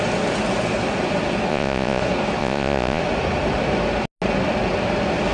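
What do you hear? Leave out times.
Steady rushing noise of the extractor fan built into the induction hob, with hot oil frying in the pan.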